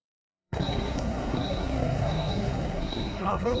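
Wind and road rumble on a bicycle-mounted camera climbing a cobbled street, cutting in suddenly after a moment of silence, with a faint high squeak repeating about every 0.7 s. A voice calls out near the end.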